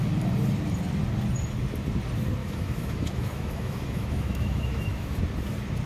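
Steady low mechanical rumble, like a vehicle engine running.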